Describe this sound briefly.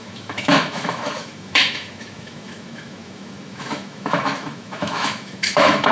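Eggshells clicking and tapping against plastic bowls as eggs are cracked and the yolks separated by hand: three sharp taps.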